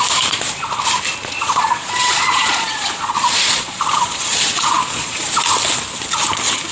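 An animal giving short, pulsed calls over and over, about one every two-thirds of a second, with light rustling in between.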